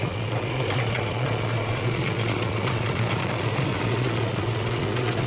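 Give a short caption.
N-scale model locomotive running along the track: a small electric motor whirring steadily.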